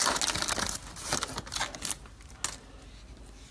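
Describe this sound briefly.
A trading-card pack's wrapper being torn open and crinkled by hand.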